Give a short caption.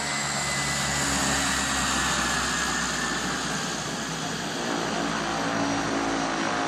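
de Havilland Canada DHC-6 Twin Otter's two PT6A turboprop engines running at taxi power: a steady propeller drone under a high turbine whine, both slowly drifting up and down in pitch as the plane turns on the apron.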